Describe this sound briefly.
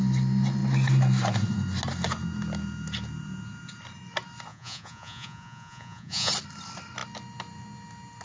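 The small upgraded electric motor and geared transmission of a WPL C24 RC crawler truck whine in short runs as it crawls through snow, with many clicks and crunches from the tyres and drivetrain.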